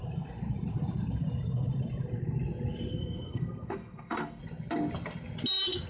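A vehicle engine idles with a steady low rumble. It is cut by a few sharp clacks past the middle and a brief loud burst near the end.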